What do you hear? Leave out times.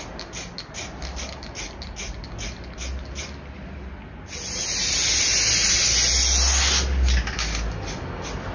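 Aerosol spray-paint can hissing in two long bursts.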